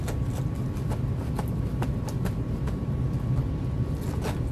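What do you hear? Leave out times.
Steady low rumble of outdoor background noise with scattered faint clicks and crackles and a faint steady hum.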